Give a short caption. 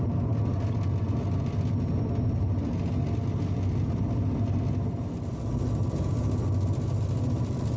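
Hydrofoil's engines running steadily at speed, a loud, even drone with a low hum, heard from inside the passenger cabin.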